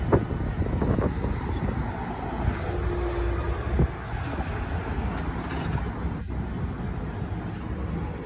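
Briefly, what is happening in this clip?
Outdoor street ambience: a steady low rumble of road traffic, with a couple of brief clicks.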